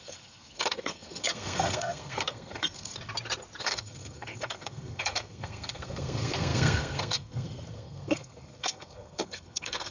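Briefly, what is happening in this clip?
Steel spanners and bolts clinking and knocking irregularly against the steel housing of a grass-chopper machine during assembly.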